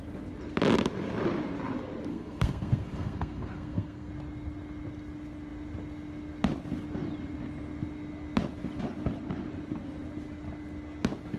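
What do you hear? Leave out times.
Aerial fireworks exploding.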